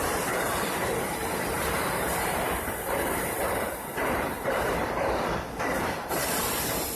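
R68A subway train rolling into an underground station and slowing, its steel wheels rumbling along the rails with a series of clacks as the cars pass over rail joints. A brief high hiss comes near the end.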